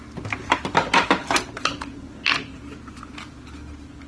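Small hard items clicking and rattling as makeup is handled on a table, a quick run of clicks in the first two seconds and one sharper click about two and a half seconds in, then quiet room tone.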